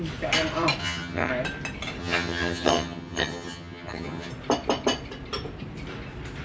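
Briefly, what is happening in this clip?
Metal spoons and forks clinking and scraping against ceramic bowls and plates while eating, in many short, irregular clicks.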